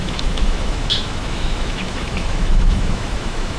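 A few faint, scattered clicks of a computer mouse and keyboard being worked, over low room noise.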